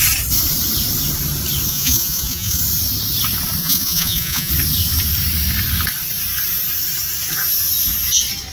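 WD-40 aerosol can spraying onto a car tyre's sidewall: a steady hiss that starts just after the beginning and stops near the end, with one brief sharp click just before it stops.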